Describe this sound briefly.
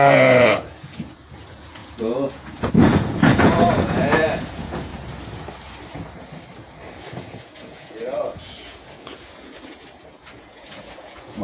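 Latxa sheep bleating.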